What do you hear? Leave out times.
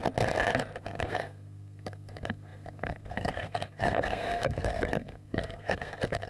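Handling noise from a camera submerged in an aquarium.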